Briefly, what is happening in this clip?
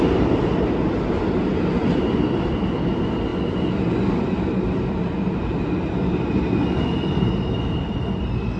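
New York City subway R train pulling into the station and braking to a stop, with a heavy rumble of wheels on track.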